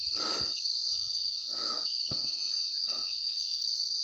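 A chorus of night insects: a steady, shrill, high-pitched trill with no break. A few soft, brief shuffling noises sound under it.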